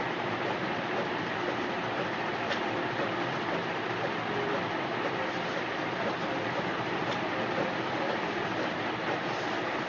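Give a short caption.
Steady background noise throughout, with two brief rustles of printed paper sheets being handled.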